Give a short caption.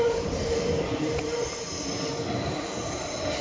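Athens metro train heard from inside the carriage, running out of a tunnel and into a station with a steady rumble.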